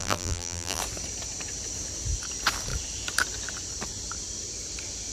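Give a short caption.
A steady, high-pitched insect chorus.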